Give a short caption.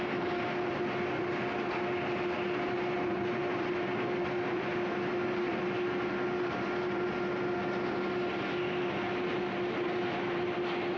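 Paperboard line's conveyor belts and gantry stacker running, a steady mechanical din with a constant hum.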